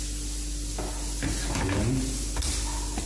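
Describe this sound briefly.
Milk container of a Nespresso Lattissima One snapping onto the machine with a sharp plastic click.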